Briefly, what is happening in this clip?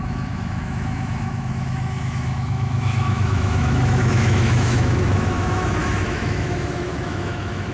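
Diesel freight locomotive approaching and passing close by.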